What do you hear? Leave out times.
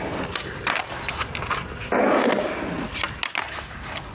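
Skateboard wheels rolling on concrete and asphalt, broken by repeated sharp clacks of the tail popping and the board slapping down on a concrete bank ramp during kickflip attempts.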